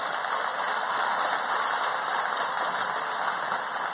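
Audience applauding, a dense, steady clapping that begins to die away near the end.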